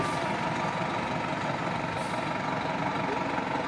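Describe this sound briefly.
Nova RTS diesel transit bus driving slowly past.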